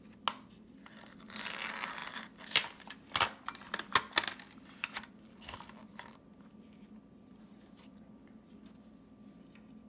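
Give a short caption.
A FedEx Express shipping envelope being slit with a craft knife and torn open by hand.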